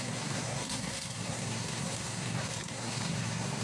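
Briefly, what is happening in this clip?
Grillo Climber ride-on high-grass mower running steadily as it mows through tall dry grass and weeds, a constant engine hum with a noisy wash over it.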